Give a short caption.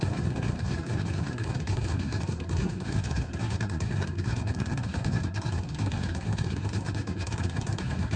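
1968 Dodge Dart's small-block Mopar V8 running just after being started.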